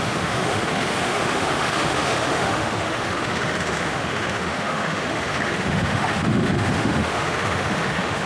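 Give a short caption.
Sea waves washing and wind blowing, with a fishing boat's engine running steadily offshore.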